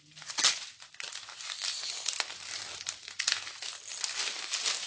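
Strip of clear plastic sachets of round diamond-painting drills crinkling as it is handled and held up, with sharp crackles throughout, one louder crackle about half a second in.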